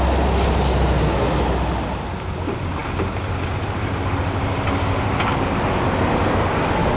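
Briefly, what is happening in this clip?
Perkins diesel engine of a 2006 Mast Explorer H20DL rough-terrain forklift running, its revs rising and falling several times as the machine is worked.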